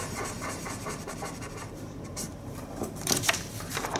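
Pink marker pen scratching across a sheet of paper on a wooden table in a run of quick short strokes, then the paper rustling as it is picked up near the end.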